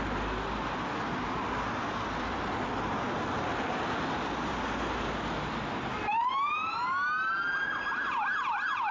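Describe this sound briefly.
Steady road and traffic noise.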